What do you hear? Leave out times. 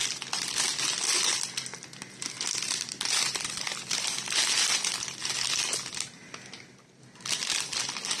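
Thin plastic packaging crinkling and rustling as it is handled and unwrapped from a stack of burger patties.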